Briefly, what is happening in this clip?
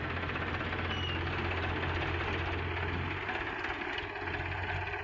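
Diesel farm tractor engines idling, a steady low hum.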